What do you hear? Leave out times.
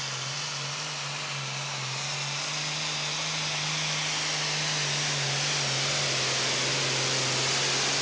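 Case 2294 light super stock pulling tractor running flat out under load on the pulling sled. Its engine note holds steady and sags slowly in pitch as it is loaded down, while a high whine builds and gets louder.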